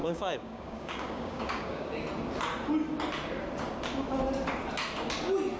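Table tennis rally: the ping-pong ball clicking sharply off paddles and the table, about a dozen hits at an irregular pace of a few a second.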